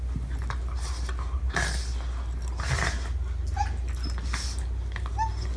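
A dog making odd noises with its head down in its bed: a string of short, breathy bursts about a second apart, the loudest near the second mark, with two brief high squeaks later on.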